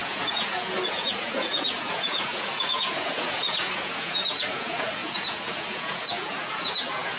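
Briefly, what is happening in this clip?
Bird chirping: short high chirps in quick clusters of two or three, repeating all through, over a steady outdoor hiss.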